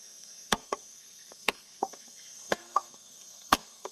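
Poison lianas being pounded to pulp for nivrée fishing, a sharp strike about once a second, some followed by a lighter knock. Forest insects drone steadily behind.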